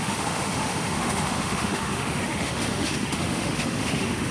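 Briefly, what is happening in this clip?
Potato-handling machinery running: a conveyor belt and crate filler loading seed potatoes into wooden crates, a steady mechanical rumble with potatoes tumbling.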